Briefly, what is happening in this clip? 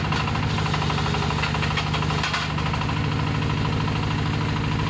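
25 HP diesel engine of a small hydraulic water-well drilling rig running steadily under load.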